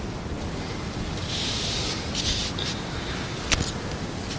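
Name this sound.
footsteps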